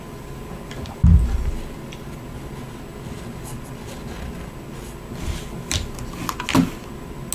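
A cup set down on a desk with a single thud about half a second in, then several short, sharp clicks near the end.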